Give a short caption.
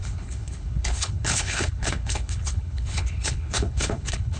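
Tarot deck being shuffled by hand off-camera.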